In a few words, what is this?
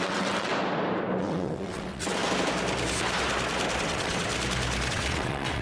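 gunfire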